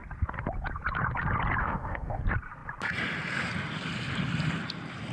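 Swimming underwater, heard through a camera in the water: muffled clicks and knocks of moving water. A little over two and a half seconds in, the camera breaks the surface and the sound opens suddenly into a steady hiss of water and air at the surface.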